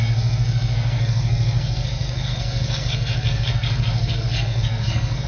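An engine idling steadily: a low, even hum with a fast pulse.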